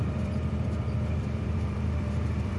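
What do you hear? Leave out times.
Truck engine running steadily at low speed, heard from inside the cab, with road noise.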